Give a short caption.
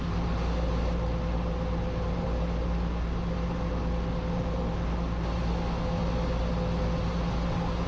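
Twin Garrett TPE331-10 turboprop engines of a Turbo Commander 690B running at low power during the landing rollout, heard in the cockpit as a steady drone with a constant whine.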